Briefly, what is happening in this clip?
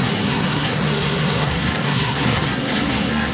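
Gas engine of a trailer-mounted wood chipper running steadily at constant speed, with no change in load.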